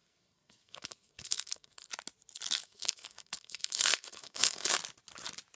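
Garbage Pail Kids Chrome trading cards being handled by hand: a run of quick rustling, crinkling noises that starts about a second in and lasts about five seconds.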